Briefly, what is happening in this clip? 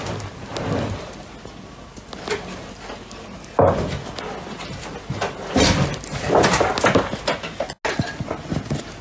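Scattered rustling and soft knocks.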